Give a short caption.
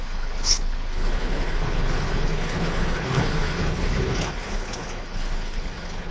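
Steady rumble of car engine and road noise picked up inside the cabin by a dashcam microphone.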